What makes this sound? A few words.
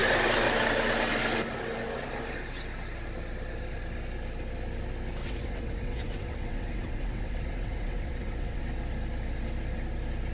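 car engine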